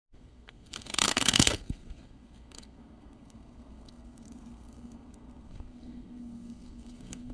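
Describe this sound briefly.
Hands kneading and squeezing slime. First comes a dense crunchy crackling from a slime packed with small metallic tube beads. After a short gap there is one loud burst.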